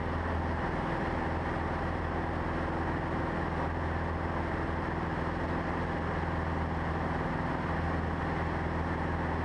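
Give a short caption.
RV-6 light aircraft's piston engine and propeller droning steadily, heard inside the cockpit at constant power.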